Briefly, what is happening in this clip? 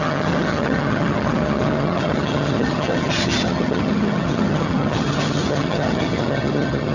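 A historic electric locomotive hauling a passenger train approaches and runs past.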